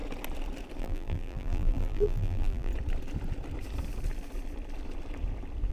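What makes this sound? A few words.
wind noise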